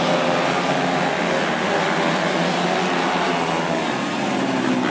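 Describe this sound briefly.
A pack of 125cc micro sprint cars racing on a dirt oval, many small engines running hard at once.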